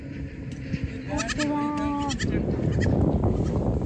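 A young goat kid bleats once, a single call of about a second starting one and a half seconds in, followed by a louder rustling noise.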